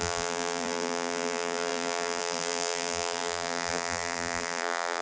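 Quadcopter drone hovering, a steady propeller buzz over a constant hiss; the buzz drops away about five seconds in.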